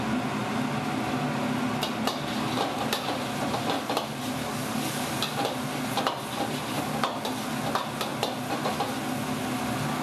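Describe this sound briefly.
Chicken fried rice being stir-fried in a wok, the metal spatula scraping and clacking against the pan in quick, irregular strokes over continuous sizzling. A steady low hum runs underneath.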